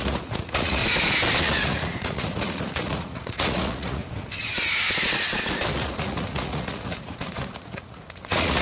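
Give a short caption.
Mascletà firecrackers detonating in a dense, continuous barrage of bangs that comes to sound like machine-gun fire.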